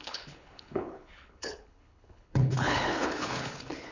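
Metal stock pot knocking a few times as it is lifted, then about two and a half seconds in a sudden rush of dye liquid pouring and splashing, which tails off.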